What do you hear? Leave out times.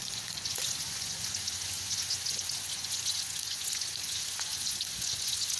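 Onion rings and flour-dredged groundhog pieces frying in hot fat in a cast-iron skillet over a wood fire: a steady sizzle with many small crackles.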